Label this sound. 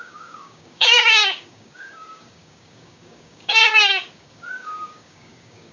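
parakeet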